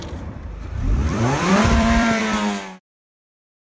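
Car engine revving up as the car pulls away: its pitch rises for under a second, then holds steady, and the sound cuts off abruptly about three seconds in.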